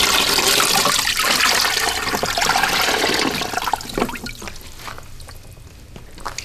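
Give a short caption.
Water pouring and trickling into a mop bucket as a mop is wrung out in the bucket's wringer.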